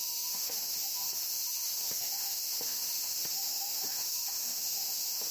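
A steady, high-pitched insect chorus, with walking footsteps about every two-thirds of a second.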